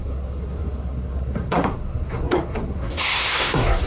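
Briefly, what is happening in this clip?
Interior sound of an SJ InterCity train.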